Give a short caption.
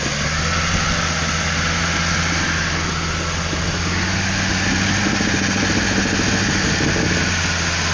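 Land Rover Defender Td5's five-cylinder turbodiesel engine working under load as the truck crawls up a steep off-road slope.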